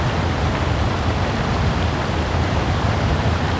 TaoMi River, 桃米里 Taiwan - Weir
In the stream, Weir, Cicadas cry
Zoom H2n MS+XY
Puli Township, 桃米巷71號